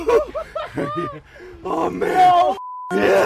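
Men groaning and shouting with strain while hauling against a big fish on a rod. About two and a half seconds in, a short censor bleep covers a word.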